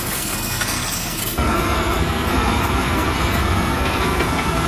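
Stick-welding arc crackling and hissing. About one and a half seconds in it cuts off suddenly to a louder steady engine-like running hum.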